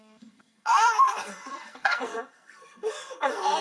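Two teenage boys laughing hard in two loud bursts, the first about a second in and the second about three seconds in. A steady electrical hum stops about half a second in.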